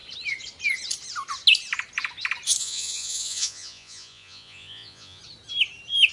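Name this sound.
nightingale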